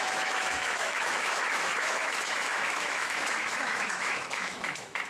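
Audience applauding loudly, dying away into a few last scattered claps near the end.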